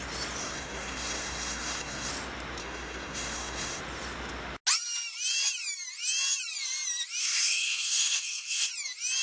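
Electric hand planer cutting sassafras wood: a high motor whine that dips in pitch and recovers several times as the blades bite, starting suddenly about four and a half seconds in. Before that, a steady hiss with a low hum.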